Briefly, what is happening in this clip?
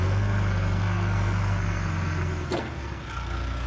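A John Deere 410G backhoe loader's diesel engine running under load.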